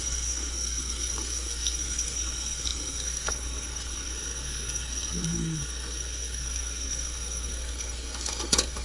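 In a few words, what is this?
water tap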